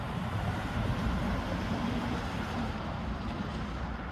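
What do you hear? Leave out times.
Heavy diesel trucks on a mountain highway.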